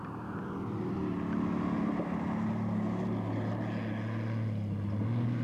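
Car engine running at steady revs, its low drone growing stronger about two and a half seconds in as the car drives past.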